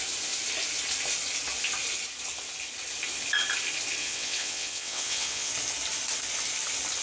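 Hot cooking oil sizzling in a metal kadai, with fenugreek seeds frying and starting to crackle: the first stage of tempering. A single sharp metallic tink about three seconds in.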